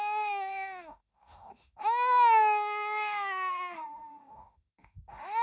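An infant crying: long, loud wails broken by short breaths, three cries in all, the longest in the middle and the last starting near the end.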